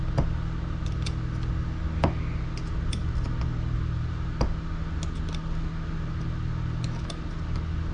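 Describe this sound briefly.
Scattered light clicks and ticks of a hex driver turning screws into plastic RC buggy suspension arms and chassis as they are given a final tightening, over a steady low hum.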